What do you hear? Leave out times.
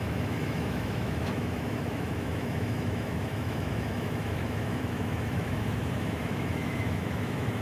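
Dump truck's diesel engine running steadily while its tipper body is raised to dump soil.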